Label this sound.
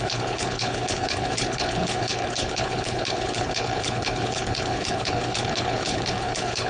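metal lathe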